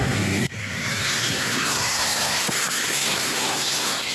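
Six F-class rocket motors strapped to a sledgehammer, firing with a loud rushing hiss. The sound drops out sharply for a moment about a second in, then carries on with a swirling, phasing tone. Two sharp knocks come about halfway through.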